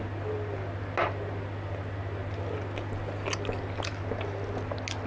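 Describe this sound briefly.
A person eating chicken and rice by hand: chewing, with scattered clicks and small crunches as the chicken is picked apart.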